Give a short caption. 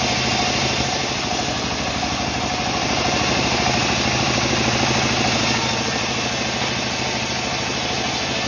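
Homemade bandsaw mill running steadily, a constant machine drone with the band blade ripping teak into boards; the sound swells and eases a little as pieces are fed through the cut.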